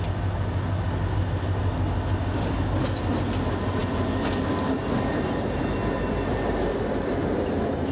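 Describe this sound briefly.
Freight train led by EMD diesel locomotives approaching and passing: a steady low engine rumble that grows louder as it nears.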